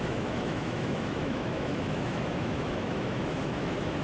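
Steady, even background hiss of room tone, with no speech.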